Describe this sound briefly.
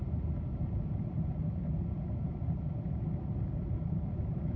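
Steady cabin noise inside a Boeing 777-200 airliner in flight: a low roar of airflow and jet engines, with a few faint steady tones above it.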